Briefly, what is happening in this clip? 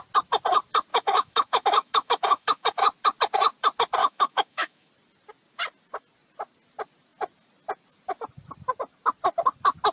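Chukar partridge calling.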